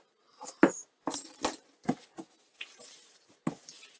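Painted river rocks being picked up and set down on a wooden tabletop: a string of hard clacks and knocks as stone meets stone and table.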